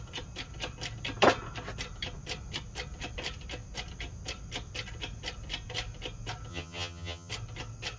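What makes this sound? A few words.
hydraulic press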